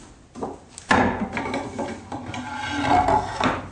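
Wooden pieces knocked and slid on a wooden workbench: a sharp wood-on-wood knock about a second in, then scraping and rubbing with a few smaller knocks as a board is shifted and set in place.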